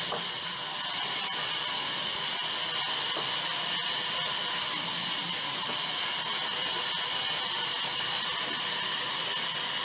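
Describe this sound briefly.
Sawmill band saw running steadily while cutting through a log slab: a constant loud hiss with a steady high whine.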